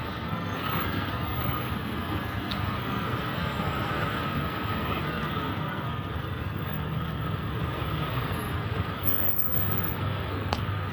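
Steady city road traffic: car and motorcycle engines running with tyre noise as vehicles crawl past.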